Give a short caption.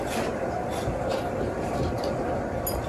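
Scattered light clicks and taps over a steady low hum: small pets eating from a glass dish and moving about in their wire cages.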